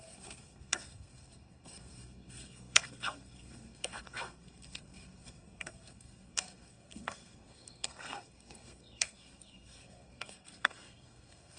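A spatula scraping and knocking against a wok while chicken, vegetables and leaves are stir-fried. There are irregular sharp knocks and a few longer scrapes over a faint low hum.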